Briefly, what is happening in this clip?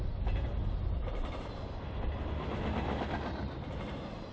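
The cars of a fast intermodal freight train, trailers on flatcars and double-stack container cars, passing close by: a steady heavy rumble of steel wheels on rail with a run of repeated clicks as wheel sets cross the rail.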